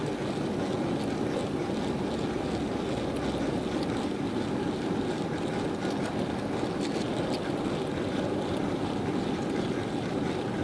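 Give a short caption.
Steady rumbling running noise of a model railway freight train, picked up by a small camera riding on one of its moving wagons: wheels rolling on the track and the wagon's vibration.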